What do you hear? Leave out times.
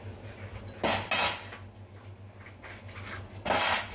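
Dishes clattering at a kitchen sink during dishwashing.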